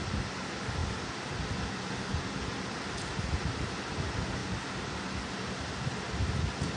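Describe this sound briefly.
Steady fan-like rushing background noise, with irregular low bumps and rustles of hands fitting crimped wire terminals onto a variac's terminal block.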